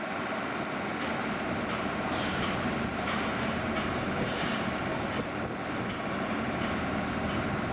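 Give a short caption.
Rail-handling gantry crane running as it moves its lifting beams over old long rails.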